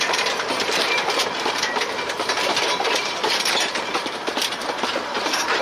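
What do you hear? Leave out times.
Narrow-gauge forest railway steam train running on the track, with wheels clicking rapidly over the rails and steady tones over the rattle.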